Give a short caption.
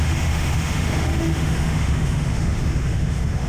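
Steady low rumble of a car driving on a wet road, heard inside the cabin.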